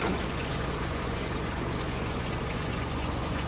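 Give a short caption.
A narrowboat's engine running with a steady low hum, while water trickles and splashes.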